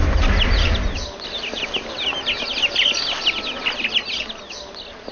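Many young chickens peeping in a rapid chorus of short, high, falling cheeps, over a low hum that stops about a second in.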